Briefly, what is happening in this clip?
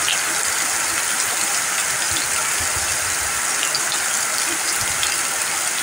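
Rain falling on bare ground: a steady hiss with scattered ticks of single drops.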